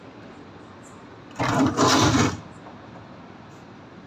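A scraping, sliding noise in two quick rasps lasting about a second, around the middle, like a panel or door being slid aside.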